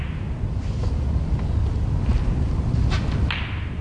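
Broadcast transition whoosh effects for an on-screen graphic wipe: one swish at the start that fades over about a second, and a sharper one about three and a half seconds in, over a low background rumble.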